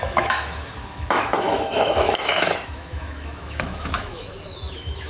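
Metal parts clinking and clattering as a motorcycle's rear drum-brake assembly is pulled from the wheel hub and handled. There is a dense run of clinks with a few ringing metallic tones about one and a half to three seconds in, then a couple of knocks about four seconds in.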